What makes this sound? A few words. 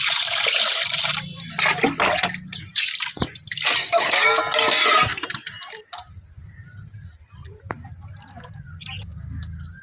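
water splashing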